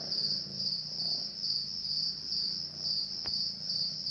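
Cricket chirping steadily, a high pulsing trill repeating about twice a second, with a faint low hum beneath.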